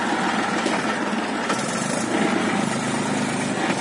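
HMT 3522 tractor's diesel engine running steadily, heard close up from the driver's seat.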